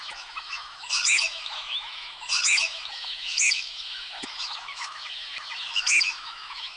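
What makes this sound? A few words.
animal calls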